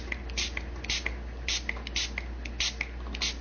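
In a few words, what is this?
spray bottle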